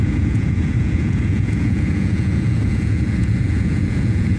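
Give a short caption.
Steady low roar of jet engines and rushing air in the cabin of a Boeing 737 airliner on its landing approach with flaps extended.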